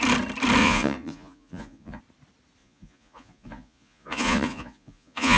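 Industrial sewing machine stitching in short bursts. One run at the start lasts about a second, then comes a quiet gap of about three seconds with a few faint ticks, then two more short runs near the end.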